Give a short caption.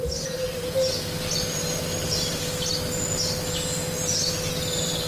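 Birds chirping and calling in quick high-pitched strings, over a faint steady hum.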